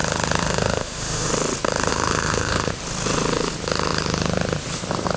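Domestic cat purring steadily, in cycles of about a second that swell and ease with each breath in and out.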